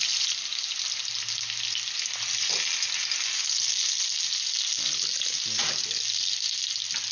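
Salmon fillets frying in foaming garlic-thyme butter in a nonstick skillet: a steady crackling sizzle, with a few sharp clicks of metal tongs against the pan as the fillets are lifted out.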